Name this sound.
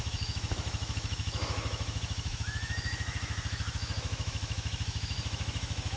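engine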